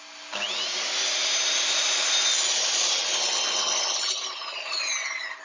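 Metabo sliding miter saw's motor starting about half a second in with a rising whine, running steadily, then spinning down with a falling whine near the end.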